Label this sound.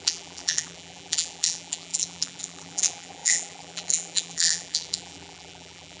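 pistol slide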